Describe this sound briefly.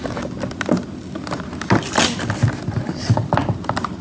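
Cardboard packaging and plastic capsule balls being handled while a toy box is opened: irregular clicks, taps and knocks over a low rustle.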